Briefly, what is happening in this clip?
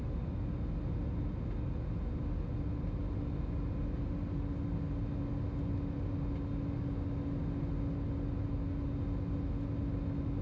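Inside the cabin of an Airbus A319 climbing after takeoff: the steady low rumble of its jet engines and rushing air, heard from a seat over the wing.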